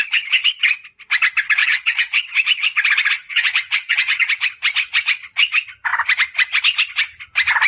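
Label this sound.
bulbul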